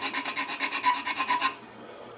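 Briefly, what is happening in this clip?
Flat hand file rasping at a rifle stock, in several bursts of quick scraping strokes.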